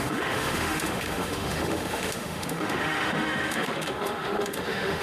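Wind rumbling on the microphone in a small boat, with a few light knocks and clatters scattered through.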